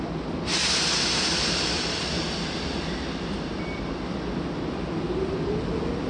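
Tokyu 8500 series electric train: a sudden loud hiss of air about half a second in that slowly fades, typical of the air brakes releasing after the doors close. About four and a half seconds in, the traction motors start a steadily rising whine as the train pulls away.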